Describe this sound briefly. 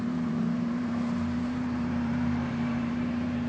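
A steady electrical hum, one low unchanging tone, over the faint hiss of a DHC2000 oxy-acetylene welding torch flame melting aluminum and filler rod.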